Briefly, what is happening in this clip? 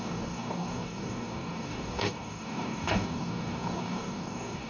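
Steady high-pitched chirring of insects.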